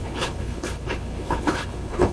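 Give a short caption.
A person chewing a mouthful of food: soft, irregular wet mouth clicks and smacks.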